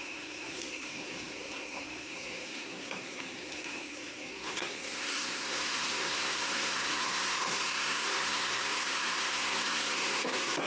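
A thin pancake frying in a hot pan, sizzling. About four and a half seconds in, a spatula clicks as the pancake is flipped, and the sizzle then turns louder and steady as the raw side meets the pan. A steady low hum runs underneath until near the end.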